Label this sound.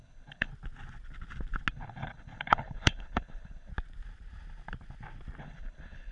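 wind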